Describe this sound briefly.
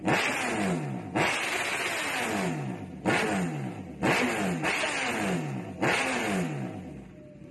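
A 2017 Kawasaki Z1000R's inline-four engine breathing through an AR GP1R titanium full-system racing exhaust.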